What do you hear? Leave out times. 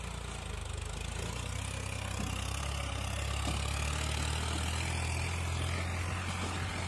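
Farmtrac 60 tractor's diesel engine running steadily under heavy load as it tows a fully loaded trolley, the pull great enough to lift the front wheels.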